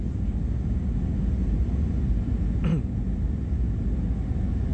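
Steady low rumble of a Boeing 737-800's engines and rushing airflow heard inside the cabin on short final approach, moments before touchdown. About three seconds in, a brief human throat sound, like a throat clearing, cuts through.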